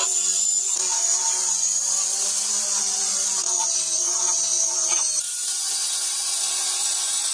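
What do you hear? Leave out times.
Angle grinder grinding a bevel into a steel sword blade, a loud steady grind over the whine of the motor, which sags a little under load.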